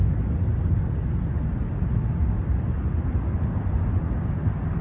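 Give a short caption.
Crickets trilling steadily at night: an unbroken, high-pitched, finely pulsing trill over a low background rumble.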